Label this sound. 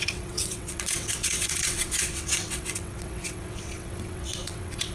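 pepper grinder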